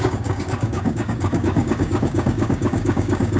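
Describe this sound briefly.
Hotpoint WMA30 washing machine humming steadily.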